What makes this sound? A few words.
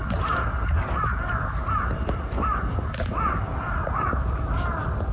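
crow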